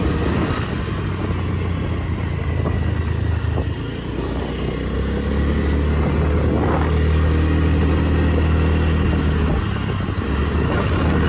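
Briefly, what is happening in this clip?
A motorcycle engine running steadily during a ride in city traffic, its pitch shifting now and then with the throttle.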